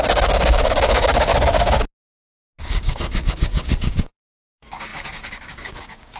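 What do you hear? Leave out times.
Scribbling on paper, as with a pen: four bursts of quick back-and-forth scratching strokes with dead silent gaps between.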